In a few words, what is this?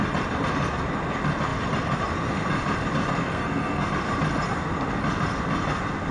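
freight train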